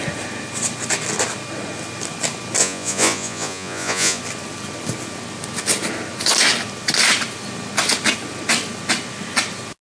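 Kitten pawing and clawing at sheets of printer paper: irregular rustles, crinkles and claw scrapes on the paper, the two loudest about six and a half seconds in. The sound cuts out completely for a moment near the end.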